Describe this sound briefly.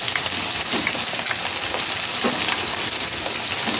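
Hot oil sizzling steadily as karaage pieces deep-fry in a pan, with occasional sharp clicks as chopsticks lift the pieces out.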